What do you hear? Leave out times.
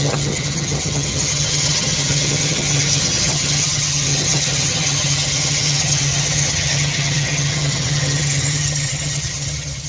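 Jawa 500 OHC motorcycle's 488 cc parallel-twin overhead-cam engine running.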